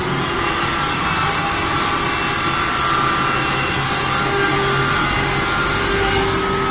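Door sizing machine's electric saw on its travelling carriage cutting along the edge of a wooden door, a steady machine whine with a thin high tone that stops about six and a half seconds in as the cut ends, while the machine's motors keep running.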